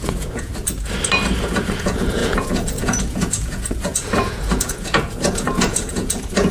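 Irregular small metallic clicks and scrapes of a rusty brake caliper bracket being rocked against its rotor while its mounting bolt is turned out by hand.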